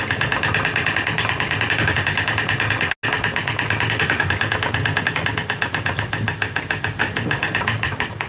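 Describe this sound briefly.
Wooden spinning wheel turning steadily as flax is spun, with a fast, even ticking.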